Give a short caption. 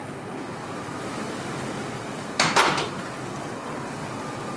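Steady outdoor noise of a city street in a heavy snowstorm, with a faint siren wailing in the distance.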